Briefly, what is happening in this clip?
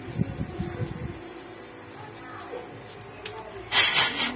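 Small toothbrush bristles scrubbing inside the charging port of a Samsung Galaxy A10, a faint scratchy rubbing, cleaning a port suspected of causing a charging error.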